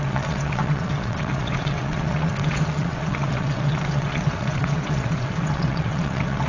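Silicone spatula stirring and scraping mashed potatoes in a stainless steel pan, with a light scattered crackle of the potatoes sizzling as they are gently reheated over medium heat. A steady low hum runs underneath.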